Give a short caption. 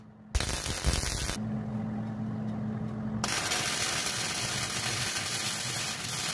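Electric arc welding on steel plate.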